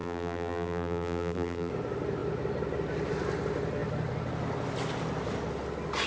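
A boat's engine running steadily, a low even drone, with two brief whooshes of water or wind near the end.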